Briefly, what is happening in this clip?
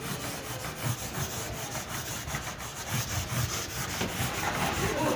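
Handheld whiteboard duster wiping marker off a whiteboard, a continuous scrubbing made of many quick back-and-forth strokes.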